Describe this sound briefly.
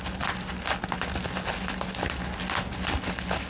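Plastic bubble wrap being twisted and squeezed by hand.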